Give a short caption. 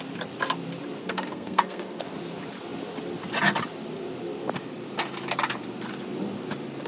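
Scattered crinkles, clicks and light knocks as foil-faced butyl sound-deadening sheets are handled and someone moves about in the bare sheet-metal van, with a few longer rustles, over a low steady hum.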